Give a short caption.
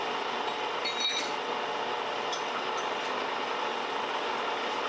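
Metal lathe running steadily with its spindle turning, an even mechanical whir.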